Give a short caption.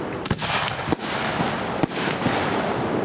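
Aerial firework shells bursting in quick succession.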